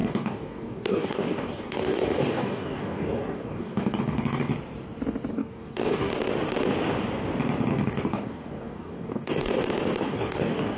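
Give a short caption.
Mandarin MC1091 49-shot consumer fireworks cake firing.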